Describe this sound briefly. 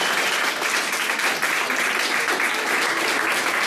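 Audience applauding in a small room.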